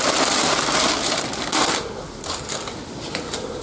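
Clear plastic bag crinkling and rustling as a shirt is pulled out of it. There is one sharp crackle just before halfway, then fainter rustles.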